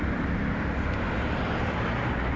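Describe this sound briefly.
Engine and road noise heard from inside a moving vehicle.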